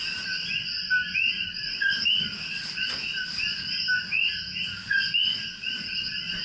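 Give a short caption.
A dense night chorus of common coquí frogs calling. Many short, rising two-note "co-quí" chirps overlap without pause above a steady chorus hum.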